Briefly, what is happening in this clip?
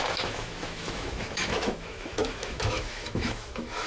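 Rustling of clothing and paper with many light knocks and thuds as a person takes off a coat and handles things at a table.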